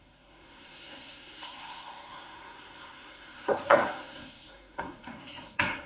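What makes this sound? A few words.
water tap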